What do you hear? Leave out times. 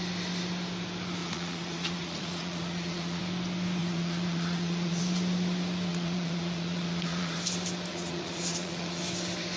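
A steady mechanical hum at one constant pitch.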